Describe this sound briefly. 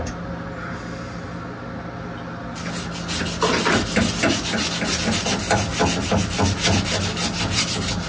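Hand-tool work on the brass flare fittings of an air conditioner's TXV: a few sharp metal clicks.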